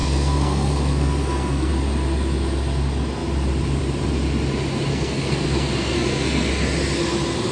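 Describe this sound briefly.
Koleje Dolnośląskie multiple-unit train moving off with a low rumble and a whine rising in pitch, both fading as it draws away.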